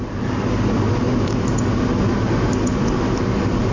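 Steady low background noise with several faint, short clicks of a computer mouse.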